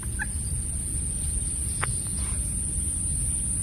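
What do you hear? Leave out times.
Outdoor field ambience: a steady high-pitched insect drone over a low rumble.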